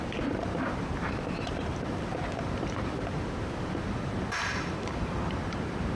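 Soft rustling and small clicks as a golden retriever and a kitten shift against each other on a fabric sofa, with one short breathy puff about two-thirds in, the loudest sound, from the dog's nose near the kitten.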